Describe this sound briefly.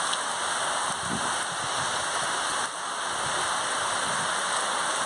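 Rain falling steadily: an even, dense hiss without lulls.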